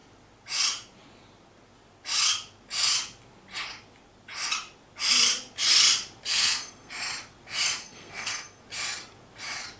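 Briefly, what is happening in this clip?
Hill myna chick calling for food.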